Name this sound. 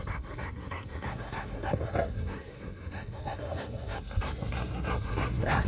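dog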